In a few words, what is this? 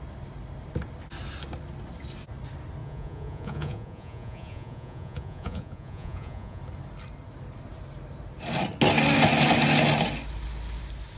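stir-frying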